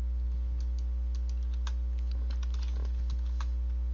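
Computer keyboard being typed on: a dozen or so irregular key clicks, over a steady low electrical hum.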